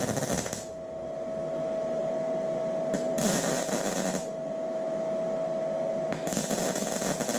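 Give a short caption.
Wire-feed welding torch arcing on thin tinplate in short test runs while the welder's voltage is being set.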